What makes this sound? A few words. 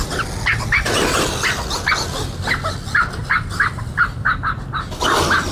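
dog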